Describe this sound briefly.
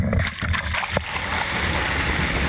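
Steady rushing and gurgling of water streaming past an underwater camera mounted on a moving yacht's bow.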